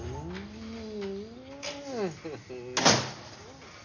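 A couple kissing, with a long humming murmur that glides up and back down, followed just after three seconds in by a short sharp noise of the front door opening.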